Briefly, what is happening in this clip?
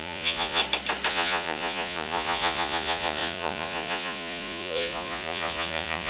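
Small knife slicing green chillies on a wooden cutting board.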